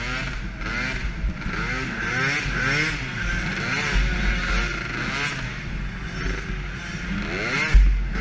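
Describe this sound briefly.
Small 50cc youth quad engine (DRR 50) revving up and down again and again as it is ridden around a dirt track, heard close from a camera mounted on the quad, with wind hiss on the microphone.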